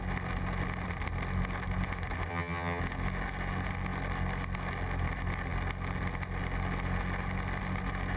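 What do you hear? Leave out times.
Quad bike (ATV) engine running steadily under way.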